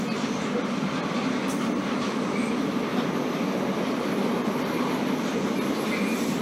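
Loaded double-deck car-transporter freight wagons rolling past, a steady noise of steel wheels running on the rails.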